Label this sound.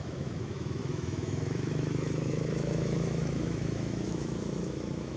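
vehicle engine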